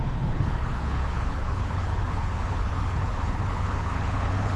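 Steady engine and road noise inside a camper van's cab while driving at highway speed, with a constant low hum underneath.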